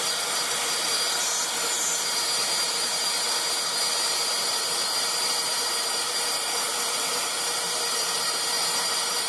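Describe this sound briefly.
CNC router spindle running with a small end mill cutting 6061-T6 aluminium plate: a steady high whine over the even hiss of the cut.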